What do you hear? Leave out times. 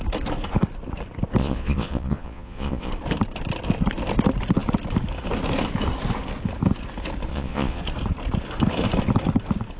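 Mountain bike descending a rough downhill trail at speed: a constant irregular rattle and clatter of the bike over rough ground over a steady low rumble.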